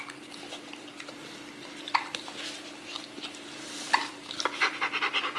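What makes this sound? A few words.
dog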